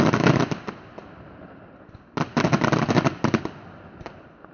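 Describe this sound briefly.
Aerial firework shells in a daytime display.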